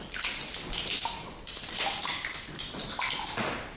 Fleury-sur-Orne, France - Drips
Drips of water falling on the floor and on plastic covers in a cave (mushroom bed) with Zoom H6
February 2016